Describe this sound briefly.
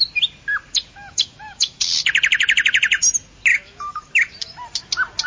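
Birdsong.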